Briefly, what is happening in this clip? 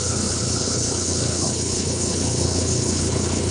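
CNC router running its cutting program with an air compressor going in the shop: a steady, evenly pulsing machine drone.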